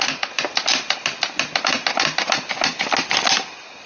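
Folded paper origami ghost crackling as its arms are pulled side to side to rock its body: a quick, even run of light paper clicks, about six a second, that stops about three and a half seconds in.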